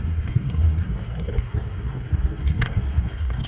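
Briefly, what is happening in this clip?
Outdoor ambience.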